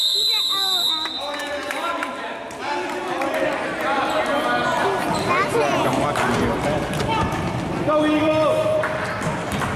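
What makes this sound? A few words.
whistle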